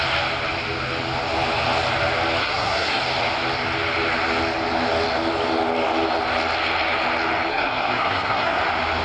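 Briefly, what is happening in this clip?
ATR 42 turboprop airliner's two engines and propellers running at taxi power, a steady drone made of several held tones over a hiss.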